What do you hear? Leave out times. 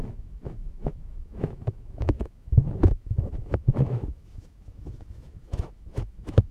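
Makeup sponges pressed and rubbed against a binaural microphone's silicone ear, giving rapid soft sticky patting and clicking over muffled low thumps.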